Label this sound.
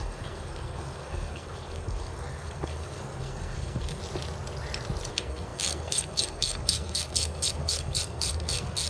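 ratchet wrench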